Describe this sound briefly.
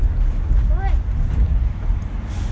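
A low, uneven rumble of wind buffeting the microphone, with faint distant voices from the field.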